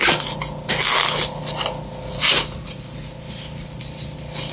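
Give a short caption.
Nitrile exam gloves being pulled on over the hands: several short rustles of the thin glove material, over a faint steady hum.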